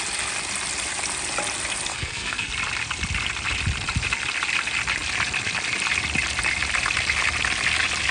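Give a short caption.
Hot oil in a steel wok sizzling hard around a whole spice-marinated fish just lowered in to fry.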